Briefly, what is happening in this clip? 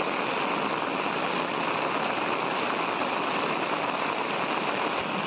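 Heavy rain pouring down onto standing water and wet ground, a steady dense hiss of drops.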